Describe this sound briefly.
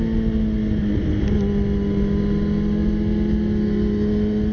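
Sport motorcycle engine running at a steady cruising speed, heard from on board the bike, with wind rushing over the microphone.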